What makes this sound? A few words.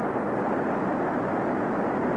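jet aircraft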